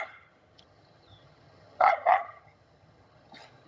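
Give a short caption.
Dog barking at the fence in short, sharp barks.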